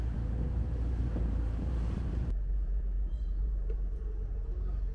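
Sightseeing cruise boat's engine running with a steady low rumble, wind noise on the microphone over it. About halfway through the hiss above the rumble drops away abruptly, leaving a duller rumble.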